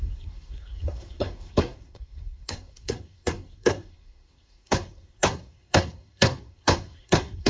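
Hammer blows driving nails into the pig barn's roof frame: a run of sharp strikes, about two a second, with a short pause midway.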